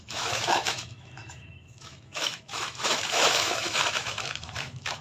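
Small plastic packet crinkling and rustling as it is handled, in irregular crackly bursts that are loudest in the second half.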